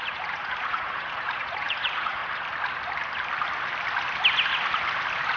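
Steady rush of running water, like a stream, with short high falling chirps scattered over it.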